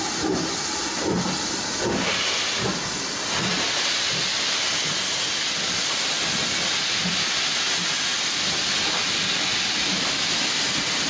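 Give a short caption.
Steam locomotive departing, wrapped in a loud, steady hiss of escaping steam.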